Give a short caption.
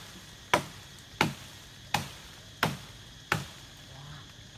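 Insects chirring steadily.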